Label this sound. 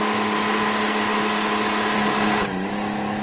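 car engine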